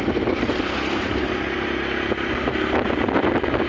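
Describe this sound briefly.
Steady engine and road noise from a moving vehicle, with wind rushing over the phone's microphone.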